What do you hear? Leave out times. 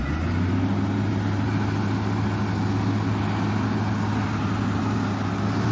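Tipper truck's diesel engine idling.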